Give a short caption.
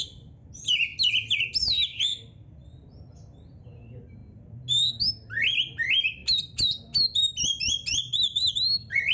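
Oriental magpie-robin (kacer) singing loudly.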